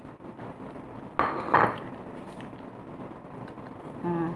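A bite into a crisp apple: a sharp crack about a second in, then a louder crunch as the piece breaks off. This is followed by a short closed-mouth hum and crisp chewing clicks near the end.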